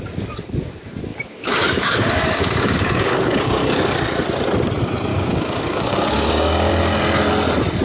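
Motor scooter engine starting about one and a half seconds in and running, with a steady engine hum as it pulls away near the end.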